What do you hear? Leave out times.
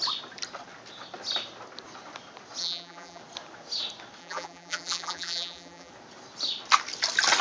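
Water splashing in a plastic kiddie pool as a raccoon wades and paws at it.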